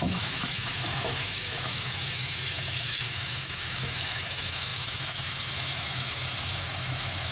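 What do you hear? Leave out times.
Kitchen tap running in a steady stream into a steel bowl of cassava leaves in a sink, with a hand swishing the leaves through the water and splashing now and then.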